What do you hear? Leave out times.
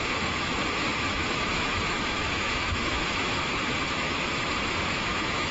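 Steady rush of whitewater rapids.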